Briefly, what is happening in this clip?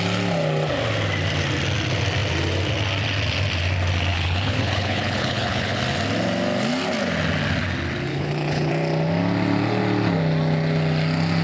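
Mud-truck engines revving hard while plowing through a mud pit.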